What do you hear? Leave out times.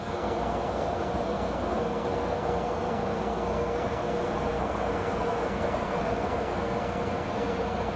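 Steady mechanical drone of a ship under way, a low rumble with a constant hum in it from the vessel's engines and machinery.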